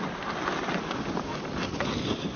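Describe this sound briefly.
Skis hissing and scraping over snow on a downhill run, with wind rushing over the microphone.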